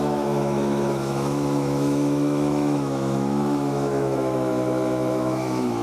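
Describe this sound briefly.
Honda TRX400X ATV's single-cylinder four-stroke engine under way.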